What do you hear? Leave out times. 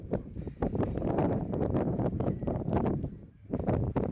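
Wind buffeting the microphone.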